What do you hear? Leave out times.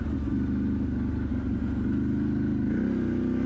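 CFMOTO 520 ATV's single-cylinder engine running steadily while riding. The engine note rises and falls with the throttle.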